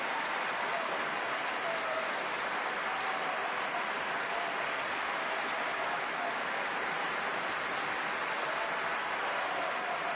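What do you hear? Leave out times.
Opera-house audience applauding steadily throughout, with scattered cheering voices in the clapping.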